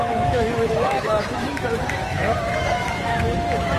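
People's voices talking at a street parade over a constant low rumble, with a held steady tone sounding at the start and again in the second half.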